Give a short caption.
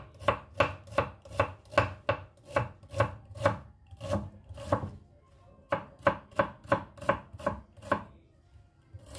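Kitchen knife slicing red onions on a cutting board.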